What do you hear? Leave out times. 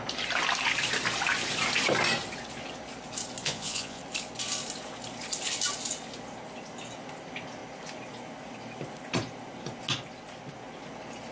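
Knife and hands working on a wooden cutting board while filleting conger eel.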